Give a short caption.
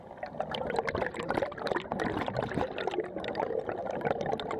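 Scuba breathing underwater.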